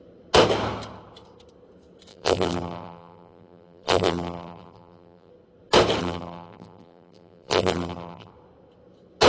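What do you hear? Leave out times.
Gunfire echoing in an indoor shooting range.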